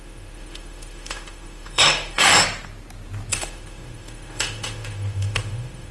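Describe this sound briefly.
Small clicks and taps of metal tweezers and small phone parts being handled during a smartphone teardown.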